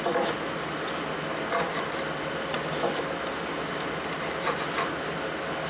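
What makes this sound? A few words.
pencil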